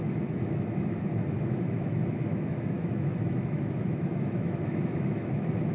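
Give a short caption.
Steady low rumble of a jet airliner's engines and airflow heard inside the passenger cabin during descent.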